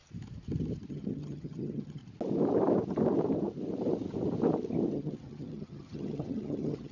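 Wind buffeting the microphone, a dense low rushing that grows louder about two seconds in and cuts off suddenly near the end.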